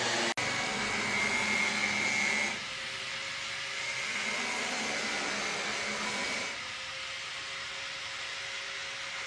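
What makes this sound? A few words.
truck engine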